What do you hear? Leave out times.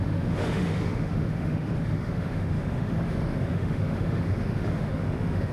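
NASCAR stock car V8 engines idling in a steady, loud rumble.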